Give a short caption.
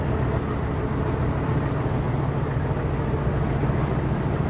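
Class 40 diesel locomotive 40106's English Electric 16-cylinder engine working steadily, heard from the train it is hauling, over the rumble of the coaches on the rails.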